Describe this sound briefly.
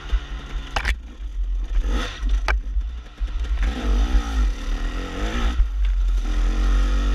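KTM enduro dirt bike engine revving up and down again and again as the rider works the throttle through tight single-track, over a heavy low rumble. A few sharp knocks from the bike clattering over the trail.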